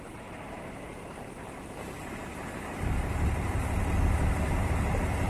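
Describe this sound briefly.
John Deere 2955 tractor's six-cylinder diesel running, heard from the operator's seat.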